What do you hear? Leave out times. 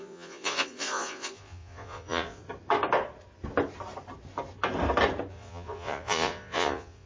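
Irregular sharp clicks and clunks of small metal parts being handled as a washer and hitch pin are fitted onto a riding mower's deck hanger.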